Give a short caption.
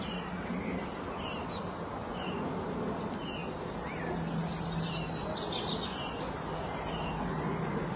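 Many small birds chirping over a steady background hiss, with a faint low hum underneath.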